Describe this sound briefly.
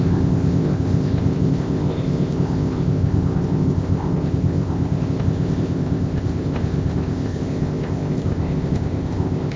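Escalator running: a steady low mechanical hum and rumble with no change in pace, and an occasional faint click.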